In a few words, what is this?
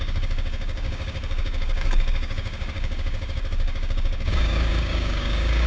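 quad engine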